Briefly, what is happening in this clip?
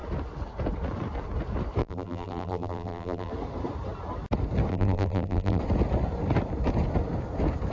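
Passenger train running along the track, the steady rumble of wheels on rails and wind, heard from aboard a coach.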